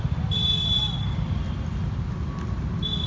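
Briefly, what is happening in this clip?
Outdoor ambience.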